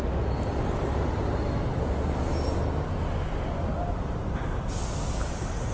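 Steady wind and road noise from a Honda ADV150 scooter under way, wind rushing on the microphone, with bursts of hiss about one and a half seconds in and again about four and a half seconds in.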